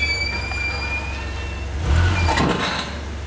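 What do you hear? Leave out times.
Volvo 940's B230FT turbocharged four-cylinder engine running through an already broken exhaust as the car creeps up a steep ramp.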